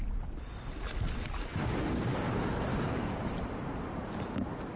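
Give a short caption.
Sea water washing and splashing around a kayak, with wind rumbling on the microphone.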